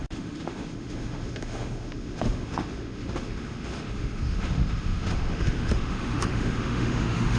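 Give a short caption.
Wind rumbling on the microphone, with a few scattered footsteps.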